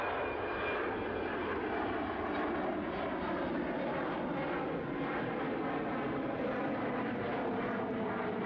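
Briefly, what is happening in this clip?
Finnair Embraer E190 jet taking off on its two underwing turbofan engines. The engine noise swells slowly during the takeoff roll.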